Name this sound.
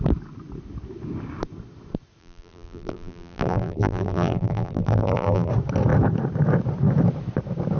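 underwater water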